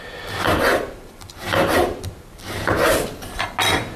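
Serrated knife cutting slices off a frozen yeast-pastry twister on a wooden cutting board: four cuts about a second apart, each a short rasping stroke ending on the board.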